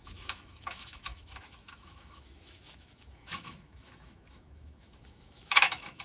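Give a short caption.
2006 Honda Civic's radiator fill cap being handled and twisted onto its filler neck: scattered light clicks and rubbing.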